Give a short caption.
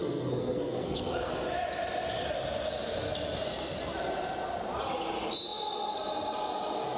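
A handball bouncing on a wooden sports-hall floor, echoing in the large hall, with voices talking and calling throughout.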